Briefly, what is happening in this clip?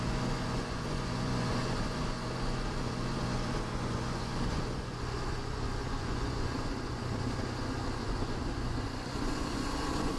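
Honda CB500X's parallel-twin engine running at road speed under a steady rush of wind noise. Its pitch drops and rises a few times as the rider changes speed and gear.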